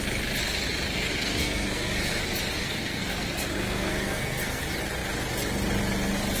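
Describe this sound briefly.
A heavy diesel truck engine idling steadily with a low hum.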